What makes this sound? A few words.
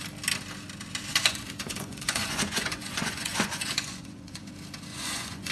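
aluminium foil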